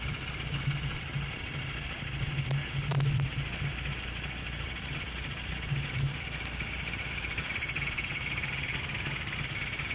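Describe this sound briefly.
Vintage snowmobile engine running as the sled rides over snow.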